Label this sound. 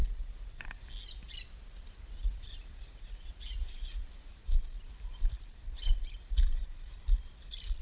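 spray can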